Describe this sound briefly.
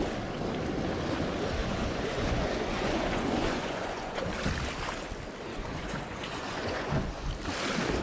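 Whitewater waves rushing and splashing around a sea kayak as it is paddled through a rapid, with wind buffeting the microphone.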